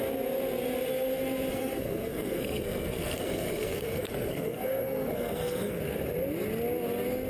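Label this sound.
snowmobile engine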